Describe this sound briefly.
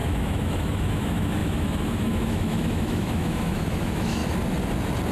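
Passenger train cars rolling past along a platform.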